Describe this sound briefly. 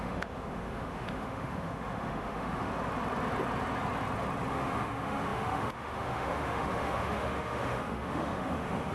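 Diesel engine of a loaded MAN tractor unit pulling a tri-axle tipper semi-trailer, driving off and growing louder as it comes close and passes.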